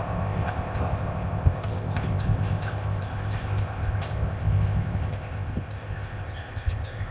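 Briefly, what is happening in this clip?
EMD SW1200 diesel switcher locomotive running with a steady low rumble as the train moves.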